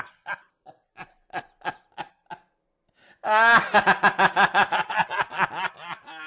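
A man laughing: quiet snickering pulses at first, then, about three seconds in, a loud, rapid run of hearty laughter that trails off in a wavering wheeze near the end.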